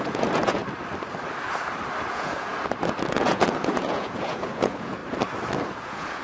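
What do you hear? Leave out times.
Road and traffic noise from a moving vehicle.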